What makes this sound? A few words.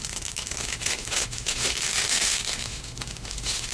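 pack wrapper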